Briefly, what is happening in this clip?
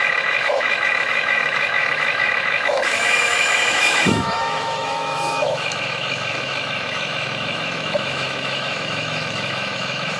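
Huina remote-control excavator working its boom, arm and bucket.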